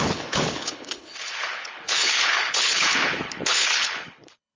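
Rifle shots: two sharp shots in the first half second, then three louder shots in the second half, each trailing off, about three-quarters of a second apart.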